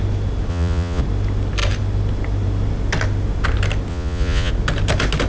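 Computer keyboard being typed on: a slow, irregular run of single keystrokes spelling out a short name, bunched closer together near the end, over a steady low hum.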